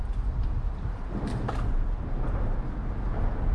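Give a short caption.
Steady low rumble of wind and road noise on a bicycle-mounted action camera while riding.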